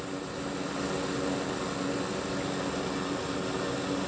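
A steady low mechanical hum with a faint drone and even noise, like a fan or motor running, without starts or stops.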